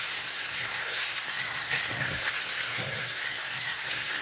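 Okra, peanuts and curry leaves sizzling steadily in hot oil in a kadai.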